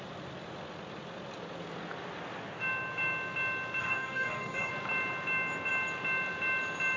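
Railroad grade-crossing warning bell starting to ring about two and a half seconds in, repeating about twice a second, over a steady hiss of road traffic. Its ringing means the crossing signals have been activated by an approaching train.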